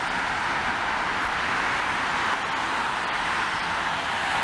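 Steady road and wind noise from a car moving at highway speed.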